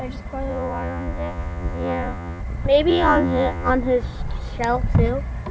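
A high-pitched voice talking in short phrases, words unclear, over a steady low hum.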